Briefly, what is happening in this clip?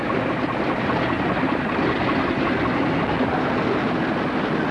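Piston-engined propeller aircraft running.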